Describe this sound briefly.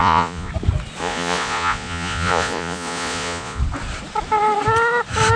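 Mixed backyard poultry flock of chickens, geese and guinea fowl calling while feeding: scattered clucks and short calls.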